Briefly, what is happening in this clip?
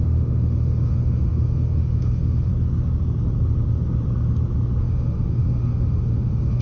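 A steady low machine drone, like an engine or motor running at a constant speed.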